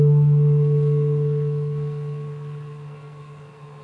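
Last acoustic guitar chord ringing out, its low notes fading steadily away to near silence by the end.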